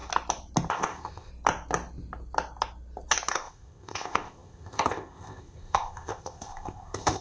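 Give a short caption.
Silicone pop-it fidget toy bubbles pressed in by fingers, giving quick runs of small pops.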